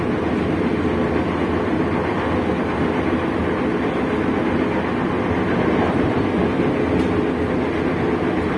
Soundscapes > Urban
Train On Board
Inside of a moving train (Hungary)